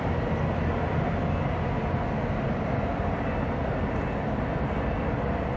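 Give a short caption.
Steady low rumble of distant vehicles.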